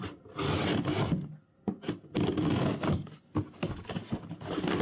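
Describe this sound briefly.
Cardboard delivery box being opened by hand: a series of scraping, tearing and rustling noises.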